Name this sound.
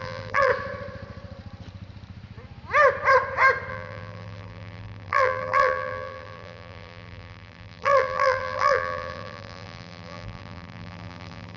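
dog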